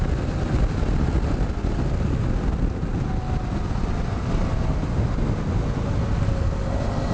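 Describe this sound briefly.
Motorcycle riding at road speed, heard from the bike: a steady rush of wind on the microphone with the engine running underneath.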